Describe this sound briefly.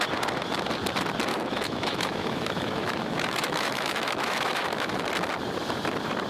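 Wind buffeting the microphone and waves rushing and breaking along a ship's hull in rough seas, with a steady low engine rumble beneath.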